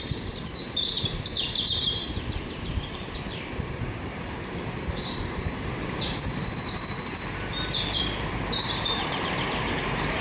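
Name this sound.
bird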